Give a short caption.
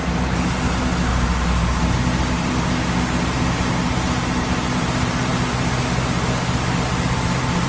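Broce RJ300 four-wheel road broom running steadily as it drives along, its engine note mixed with a broad hiss from the eight-foot rotating brush sweeping the pavement.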